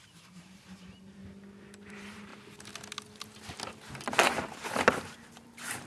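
A steady low hum, with two sharp knocks of fishing gear being handled in a kayak about four and four and a half seconds in.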